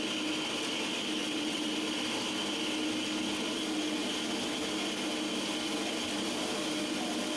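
Carolina horizontal metal-cutting band saw running steadily, its blade sawing through a 3-inch round metal bar with a steady hum and hiss.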